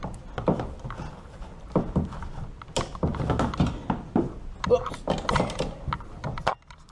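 Irregular knocks, taps and rattles of gear being handled against a plastic kayak hull, with a short quiet gap near the end.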